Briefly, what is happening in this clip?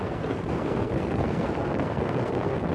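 Steady rush of wind on the microphone of a moving motorcycle, mixed with its engine and road noise at riding speed.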